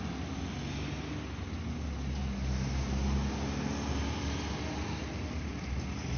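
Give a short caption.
Street traffic at a road crossing.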